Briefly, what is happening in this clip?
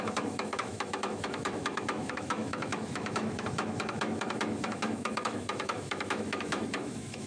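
Two metal spatulas rapidly chopping and scraping chicken on a hot flat steel griddle: a fast, steady clatter of metal on metal over the sizzle of frying.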